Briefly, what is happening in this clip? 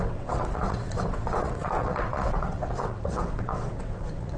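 Plastic screw cap of a reverse-osmosis membrane housing being unscrewed by hand: a run of short, irregular clicks and scrapes as the plastic threads turn, over a steady low hum.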